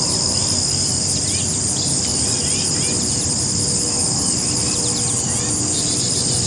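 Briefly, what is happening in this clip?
Outdoor insect chorus: a steady, high-pitched shrill drone with a fast pulsing edge that goes on without a break.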